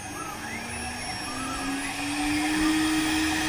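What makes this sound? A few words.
CNC spindle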